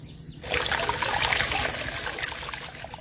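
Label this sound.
running water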